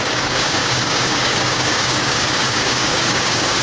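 A flatbed machine with a moving head working over printed sheets runs steadily: an even rushing noise with a low hum underneath.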